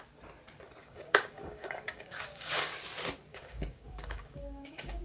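Packaging of a UV pen being opened by hand: scattered sharp clicks and crinkling of the pack. There is one loud click about one and a half seconds in, then low rumbling handling noise near the end.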